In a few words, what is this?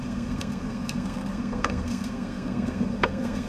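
kitchen knife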